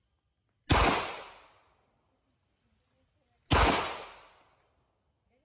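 Two shots from a semi-automatic pistol, about three seconds apart, each a sharp crack that dies away over about half a second.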